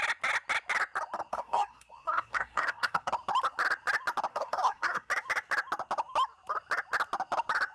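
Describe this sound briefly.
White-breasted waterhen calls, the ruak-ruak lure call.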